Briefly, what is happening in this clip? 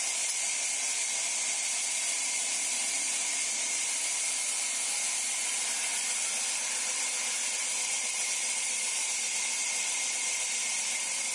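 Sawmill vertical band saw running and cutting through timber: a loud, steady, high-pitched rushing noise with a thin whine held throughout.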